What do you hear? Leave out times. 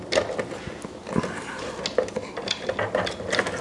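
Irregular small clicks and taps of 3D-printed plastic model parts being handled and pressed into place.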